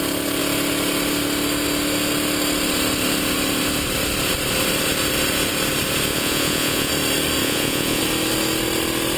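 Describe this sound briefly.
Vintage motorcycle engine running at road speed, heard over heavy wind noise on the camera.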